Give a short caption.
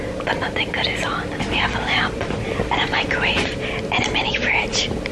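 Whispered talk in short bursts, over a faint steady hum.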